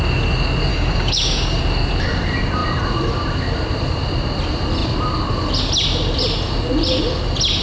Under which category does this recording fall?
Soundscapes > Nature